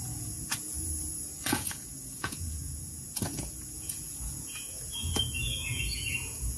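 Wood fire under a cooking pot crackling, with scattered sharp pops, the loudest about two seconds in. A bird chirps briefly around five to six seconds, over a steady high insect hum.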